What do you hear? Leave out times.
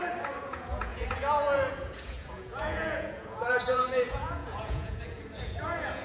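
Volleyball play in a gymnasium: repeated sharp hits of the ball and the ball bouncing on the hardwood court, echoing in the large hall.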